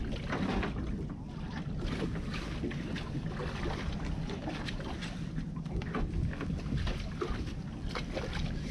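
Low steady rumble of a fishing boat sitting on the ocean, with wind on the microphone. Scattered small clicks and knocks run through it, with one sharp knock about half a second in.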